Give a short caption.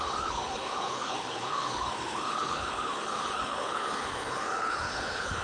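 Eureka Elevate cordless stick vacuum running as its motorised brush-roll head is pushed across carpeted stair treads.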